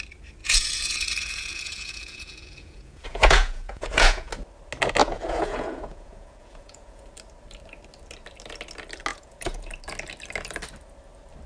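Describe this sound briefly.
Hard plastic toy car and submarine car wash playset being handled: a string of sharp plastic clicks and knocks.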